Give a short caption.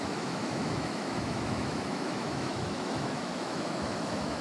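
Fast-flowing, muddy canal water rushing through the openings of a canal bridge and churning white against its brick piers, a steady, unbroken roar.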